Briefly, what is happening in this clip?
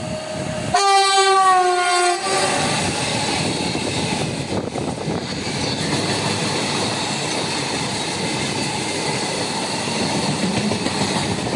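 Renfe Series 253 (Bombardier TRAXX) electric freight locomotive sounding its horn.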